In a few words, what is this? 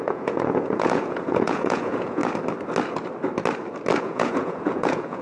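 fireworks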